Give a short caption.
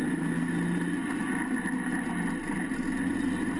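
Off-road vehicle's engine and drivetrain heard from beneath the chassis.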